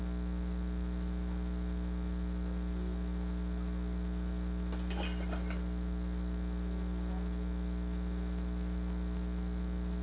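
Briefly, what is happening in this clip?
Loud steady low electrical hum with many overtones. Over it come a few sharp knocks of wooden breaking boards.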